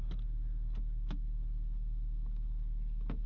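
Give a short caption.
2007 Porsche Cayman's 2.7-litre flat-six idling steadily, heard from inside the cabin.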